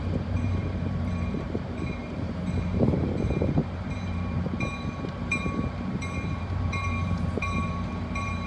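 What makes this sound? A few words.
crossing bell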